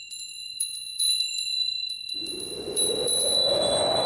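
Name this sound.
chimes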